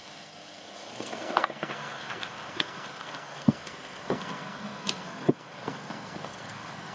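Leafy tree branches rustling as they are gathered and loaded into a truck bed, with a few sharp wooden knocks, the loudest about halfway through.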